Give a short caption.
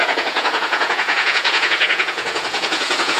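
Steam locomotive 3801 working past at speed with its train.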